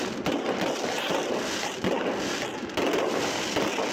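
Firework shells bursting in a continuous dense crackle, with several louder bangs spread through it.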